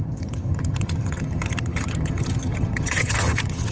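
Crinkling and tearing of a Magic: The Gathering booster pack's plastic foil wrapper as it is handled and ripped open, with a brighter, louder rip about three seconds in, over a low steady rumble.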